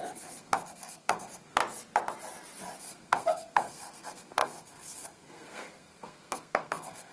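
Handwriting on a board: a string of short, irregular scratching strokes and light taps as words are written out.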